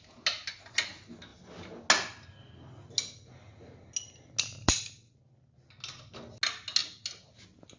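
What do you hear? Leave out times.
Metal clicks and clinks of a socket wrench tightening the front exhaust-pipe bolts of a motorcycle, irregular and unevenly spaced.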